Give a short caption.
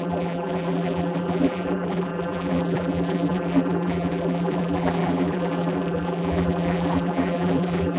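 CN mixed freight train of autorack cars passing close by at speed: a loud, steady rolling noise of steel wheels on rail that echoes.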